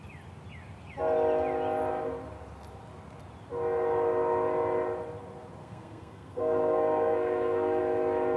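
Train horn sounding a chord of several steady tones in three blasts, the third the longest, with another starting near the end, over a steady low rumble of the passing train.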